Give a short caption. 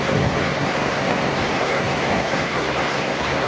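Heavy rain falling steadily on a corrugated metal roof and pouring off its edge, an even, dense hiss.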